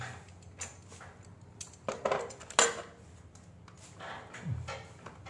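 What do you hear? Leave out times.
Irregular clicks, taps and clatter of hand tools and small metal and plastic parts being handled while wiring a breaker panel.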